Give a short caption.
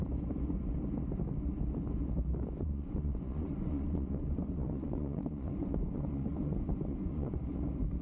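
Wind rushing over the microphone of a camera on a racing bicycle moving at speed: a steady low roar.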